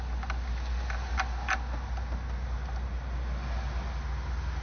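A few light clicks from a hand starting steel bolts into the engine's intake, two of them sharper about one and a half seconds in, over a steady low hum.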